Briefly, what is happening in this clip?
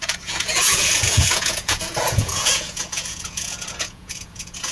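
CD cases being handled.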